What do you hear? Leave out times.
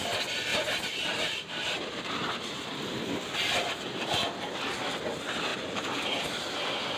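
HTP high-pressure pump washer running, its lance jet hissing and spattering water onto a motorcycle's wheels and engine. The spray wavers in level as the jet moves across the bike.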